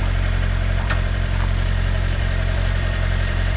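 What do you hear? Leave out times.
A vehicle engine idling steadily, a constant low running note with a couple of faint clicks over it.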